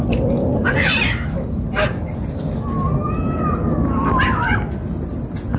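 Several hungry stray cats meowing as food is handed out, one call after another with some overlapping, including a long, drawn-out falling meow in the middle. A steady low rumble runs underneath.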